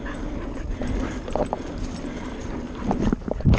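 Mountain bike rolling fast over a dirt singletrack: steady tyre and wind noise with a few knocks and rattles, then a burst of loud clattering knocks near the end as the bike jolts over rough ground.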